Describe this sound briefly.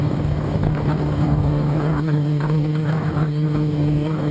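Multirotor drone's electric motors and propellers humming steadily, as heard from its onboard camera.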